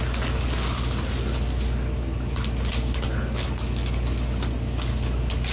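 Scattered light clicks and crinkles of plastic packaging being handled, over a steady low hum.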